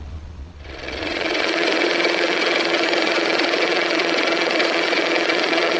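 Engine of an old-fashioned car running steadily, fading in about half a second in and then holding an even level.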